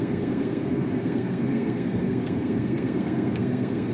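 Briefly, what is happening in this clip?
Steady in-flight cabin noise of an Airbus A330-300: an even, low drone from its General Electric CF6 turbofan engines and the airflow over the fuselage, heard from a window seat.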